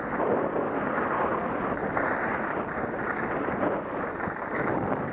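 Steady rush of wind on an action camera's microphone while skiing downhill, mixed with skis scraping over packed, groomed snow.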